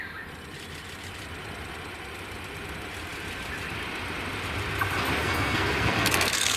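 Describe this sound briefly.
An EF81 electric locomotive hauling a rake of E26-series sleeper coaches passes at speed.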